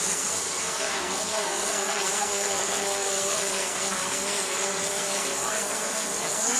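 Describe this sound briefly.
Steady buzzing drone whose pitch wavers slightly, with a thin high whine above it.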